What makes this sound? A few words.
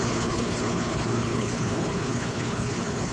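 vehicle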